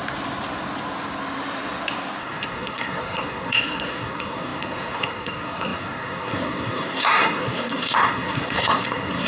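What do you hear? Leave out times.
Kitchen knife cutting fresh turmeric and ginger root into pieces on a wooden chopping block.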